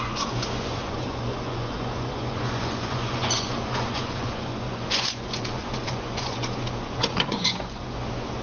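Metal clinks and taps from a stainless-steel manual hamburger patty press as its cup is loaded with a paper sheet and a ball of ground beef, over a steady low hum. A few scattered sharp clicks sound, with a quick cluster near the end.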